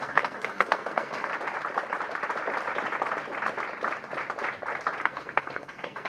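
Audience applauding, many hands clapping at once; the applause breaks out all at once and dies away near the end.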